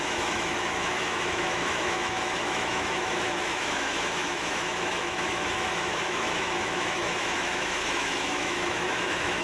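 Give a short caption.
A 6.5 hp petrol engine running steadily, driving a forage chopper whose roller-fed six-blade cutter is chopping dry corn stalks as they are fed in.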